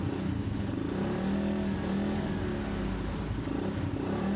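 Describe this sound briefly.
Rusi DL 150 motorcycle engine idling.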